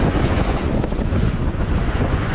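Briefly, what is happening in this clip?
Steady rush of wind over the microphone from a moving bus, with the bus's engine and road noise running underneath.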